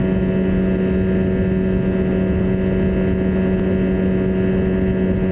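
Jon boat's outboard motor running under way at a constant speed, one unchanging engine note.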